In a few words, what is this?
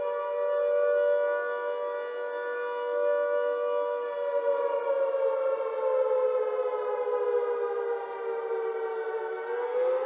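siren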